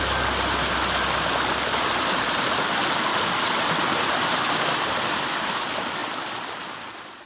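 Shallow mountain stream rushing over mossy rocks in a steady, even rush of water that fades out over the last two seconds.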